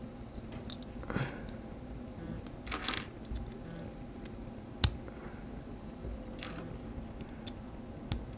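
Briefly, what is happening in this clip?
Hard plastic Bionicle and Lego Technic pieces clicking and clattering as they are picked up off a table, pinned together and set down: scattered sharp clicks.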